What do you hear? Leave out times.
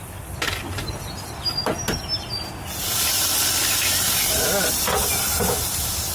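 Eggs knocked and cracked on the rim of a stainless steel mixing bowl.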